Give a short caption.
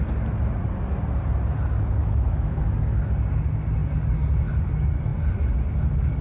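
Steady outdoor background noise dominated by a low, even rumble, with no distinct events.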